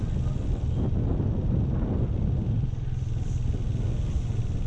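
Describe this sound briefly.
Motorcycle ridden at low speed through town streets: the engine runs with a steady low rumble.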